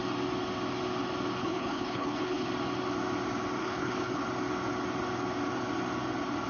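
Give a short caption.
Al-Jon 580 car logger's engine and hydraulics running steadily under load as the baler's lid compresses a car.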